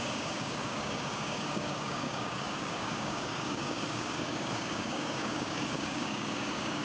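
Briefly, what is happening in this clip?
Steady drone of engines running.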